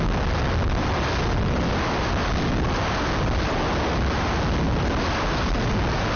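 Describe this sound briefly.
Air rushing over a rocket's onboard camera and its microphone in flight: loud, steady wind noise that clips at full level.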